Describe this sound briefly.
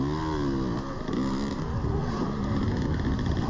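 Two-stroke 300 cc dirt bike engine (2020 TM EN300 TPI) revving up and down on an off-road trail, its pitch rising and falling repeatedly.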